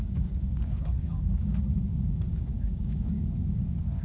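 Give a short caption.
Wind buffeting the microphone as a steady, uneven low rumble, with faint voices in the background.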